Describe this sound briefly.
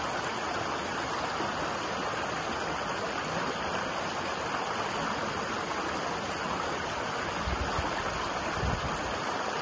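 Shallow rocky stream running over stones and small cascades: a steady, even rush of water.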